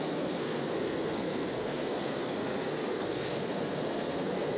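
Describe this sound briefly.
Steady rush of wind and road noise from a Yamaha R1 sport bike cruising at freeway speed, with the engine held at a constant pace and no revving or gear changes.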